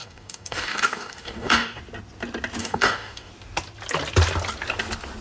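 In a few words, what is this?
plastic bottle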